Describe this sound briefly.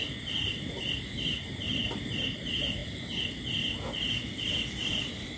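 Crickets chirping.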